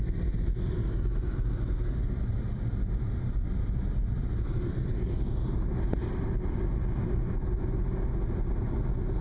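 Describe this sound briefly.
Steady road noise and wind rumble of a car driving along a highway.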